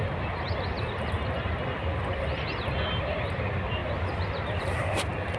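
Steady outdoor background noise with short high chirps scattered through it and faint voices, and one sharp knock near the end.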